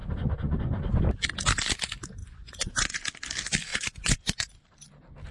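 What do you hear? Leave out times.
Leaves and twigs rustling and scraping against a GoPro on a Brittany spaniel's chest harness as the dog noses through low brush.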